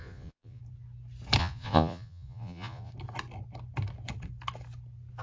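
Power cord and plug handled and pushed into a wall outlet: two sharp knocks about a second in, then a run of light, irregular clicks and rattles.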